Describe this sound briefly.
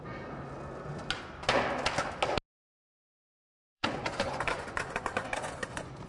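Skateboard wheels rolling over stone paving, broken by repeated sharp cracks and slaps of the board popping and landing.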